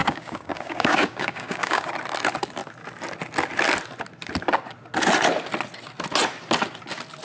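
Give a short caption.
Foil wrappers of Panini Prizm football hobby packs crinkling and rustling in irregular bursts as the stack of packs is handled and lifted out of its cardboard box.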